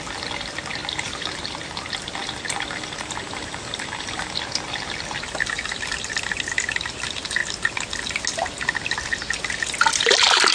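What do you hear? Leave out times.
Water trickling and dribbling from cut bamboo spouts, a thin stream falling from one bamboo pipe into the next.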